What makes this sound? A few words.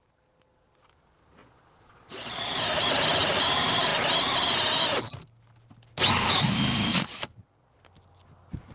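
drill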